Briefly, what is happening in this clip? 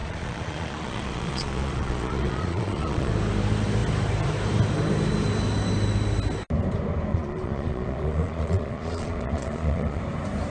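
Edinburgh tram (CAF Urbos 3) pulling into a stop.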